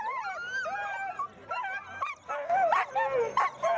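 Several harnessed sled dogs yelping and whining at once: overlapping high cries that slide up and down in pitch.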